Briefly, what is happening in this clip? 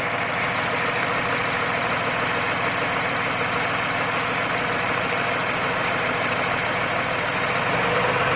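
John Deere 2955 tractor's six-cylinder diesel engine running steadily at idle. The sound grows gradually louder.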